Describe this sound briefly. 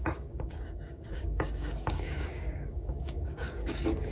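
Wooden pencil writing on paper.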